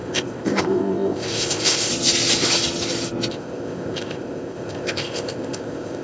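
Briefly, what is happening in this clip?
Plastic food-storage containers and food packaging handled on a stone countertop.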